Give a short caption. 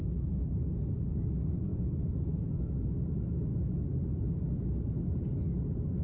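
Airbus A330-300 cabin noise.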